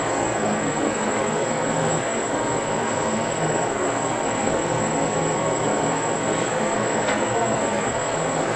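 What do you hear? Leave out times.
Steady hiss of background noise with a faint constant high whine.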